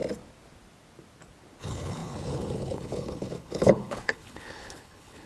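Marking knife scoring a cut line into a hardwood board along the blade of a steel square: a scratchy scrape that ends just after the start, then a second scrape lasting about two seconds, followed by a couple of sharp metallic clicks about three and a half seconds in as the square is handled.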